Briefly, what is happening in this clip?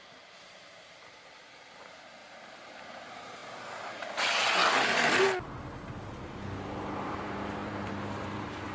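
A steady rush of noise that builds.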